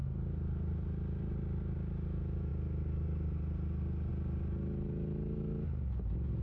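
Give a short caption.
Triumph Speed Twin 1200's parallel-twin engine running under way.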